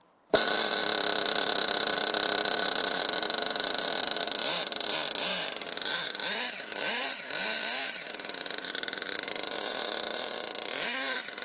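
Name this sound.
RC nitro engine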